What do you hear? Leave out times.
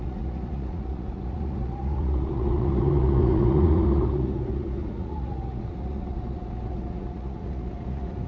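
Mercedes-Benz O405N2 city bus driving.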